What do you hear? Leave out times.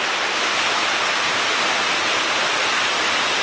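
Waterfall heard from its base: a steady rush of falling water, hissy and even, with no change in level.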